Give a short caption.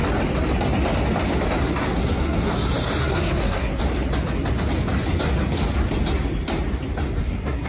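New York City subway train running past on elevated track.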